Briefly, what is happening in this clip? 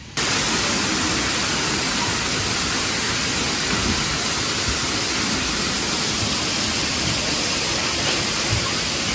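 Water pouring from splash-pad spouts and spray pipes and splashing onto the play deck.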